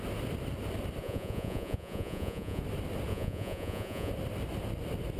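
Steady wind rush on a sport bike's mounted camera microphone as the motorcycle rides along at road speed, with the bike's engine running underneath.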